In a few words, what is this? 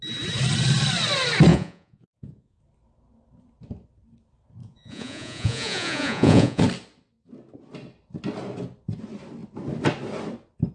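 impact driver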